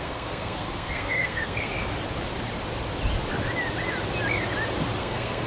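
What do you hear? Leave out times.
Outdoor ambience of faint distant songbirds singing short chirping phrases throughout, over a low steady rumble.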